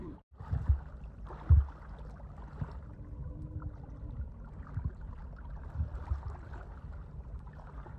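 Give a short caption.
Water sloshing and swishing around the legs of a person wading through thigh-deep tidal water, over a steady low rumble.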